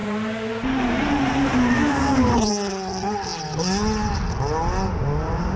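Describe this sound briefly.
Renault Clio R3 rally car's naturally aspirated four-cylinder engine driven flat out, its pitch climbing and dropping again and again through upshifts, lifts and downshifts. Several passes are spliced together.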